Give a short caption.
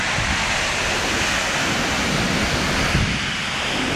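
Steady rush of South Falls, a tall waterfall plunging into its pool, heard close up from the trail behind the falling water.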